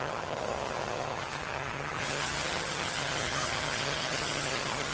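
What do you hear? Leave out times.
Steady freeway traffic noise: cars driving through standing floodwater on wet pavement, tyres hissing through the water.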